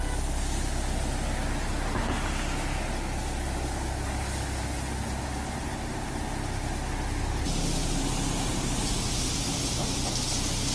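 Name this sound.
tractor thresher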